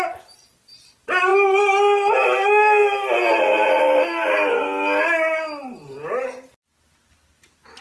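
Husky howling: one howl trails off just after the start, then after a short pause comes one long howl of about five seconds that wavers and dips low at its end. A short faint sound follows near the end.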